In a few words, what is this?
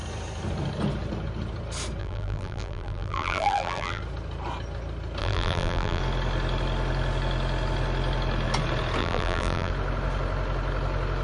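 backhoe engine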